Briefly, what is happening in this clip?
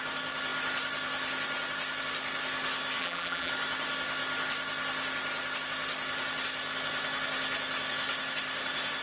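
A CNC milling machine face milling C45 carbon steel with a 125 mm disc milling cutter fitted with indexable carbide inserts, taking a 5 mm deep cut.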